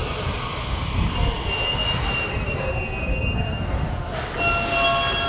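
Toyo Rapid Railway 2000 series electric train pulling into an underground station platform and slowing, with low rumbling running noise. A steady high-pitched squealing tone is heard about one and a half seconds in, then several squealing tones at once from about four and a half seconds in as it comes toward a stop.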